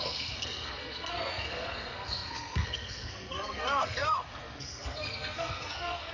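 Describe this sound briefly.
Basketball game on a hardwood gym floor: the ball dribbling with repeated thuds, sneakers squeaking on the court, and players and spectators calling out, all echoing in a large gym.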